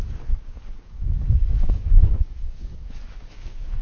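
Wind buffeting the microphone as a gusty low rumble that swells about a second in, over footsteps on bare rock.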